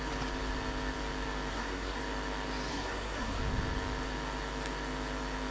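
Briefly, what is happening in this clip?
Steady hum of heavy construction machinery engines running, an excavator and a rock-drilling rig at work.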